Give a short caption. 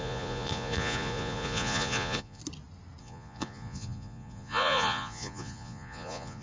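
A knife cutting and scraping through packing tape on a cardboard box, with scattered clicks and rustles.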